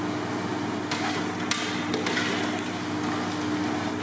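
A steady low machine hum runs under a few sharp clanks of steel cooking utensils, about three in the first half.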